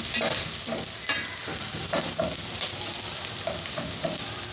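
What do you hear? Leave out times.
Onions and tomato paste sizzling in a hot pot while a spoon stirs and scrapes through them, knocking against the pot in many short sharp clicks over a steady frying hiss.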